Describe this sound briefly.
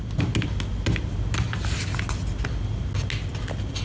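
Paper and foil-plastic packaging handled by hand: irregular crinkling, rustling and sharp crackles as a snack wrapper, a paper envelope and banknotes are handled and unfolded.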